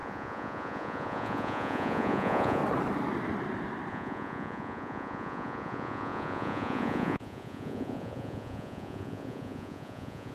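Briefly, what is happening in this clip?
Road traffic: a car passes close by with tyre and engine noise that swells to a peak, fades.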